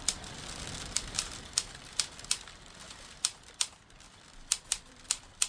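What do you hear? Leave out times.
Manual typewriter keys striking in irregular runs of sharp clicks, with pauses between runs.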